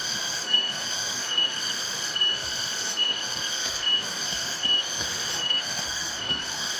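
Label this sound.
cicada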